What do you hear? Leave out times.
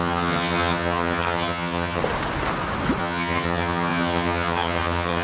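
Steady wind buffeting the microphone over choppy open water, with a few light clicks.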